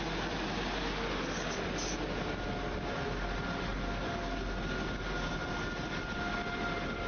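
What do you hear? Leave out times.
Transport for Wales Class 175 diesel multiple unit passing close by, its underfloor diesel engines running with a steady tone over the rumble of the train.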